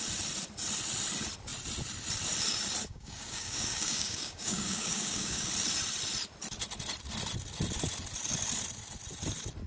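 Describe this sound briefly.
Hand-held turning gouge cutting a spinning wooden vase blank on a benchtop wood lathe: a steady hissing shear of wood with the lathe running underneath, broken by several brief pauses where the cut drops out.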